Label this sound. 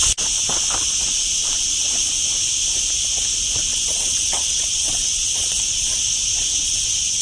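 cicadas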